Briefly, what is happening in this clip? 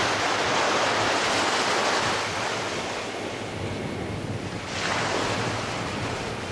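Small ocean waves breaking and washing up a sandy beach.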